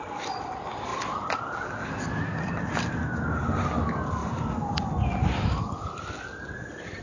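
Emergency vehicle siren in a slow wail, its pitch rising and falling in long sweeps of about two seconds each way. A low rumble swells through the middle and is loudest a little past halfway, with a few light clicks scattered through.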